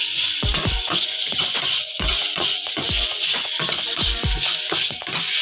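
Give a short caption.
Sliced onions and tomato slices sizzling in a nonstick frying pan while being sautéed, with a wooden spatula stirring and scraping against the pan in frequent short knocks.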